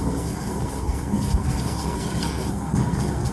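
Marker pen writing on a whiteboard: faint scratching strokes as a word is written out.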